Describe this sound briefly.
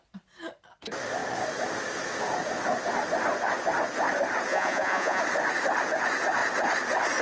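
Running water splashing steadily into a metal dog-bathing tub, with quick irregular splashes as the dog laps at the stream.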